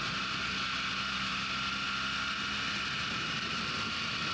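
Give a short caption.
Motorcycle engine pulling under acceleration with heavy wind rush over the microphone.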